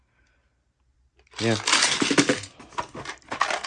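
After about a second and a half of near silence, plastic parts cases clatter as they are handled: a clear organizer box of screws and wall anchors rattles and a plastic bit-set case knocks against it.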